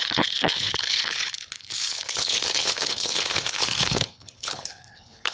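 Packaging crinkling as it is handled, a dense continuous crackle that stops abruptly about four seconds in, followed by a few scattered clicks and rustles.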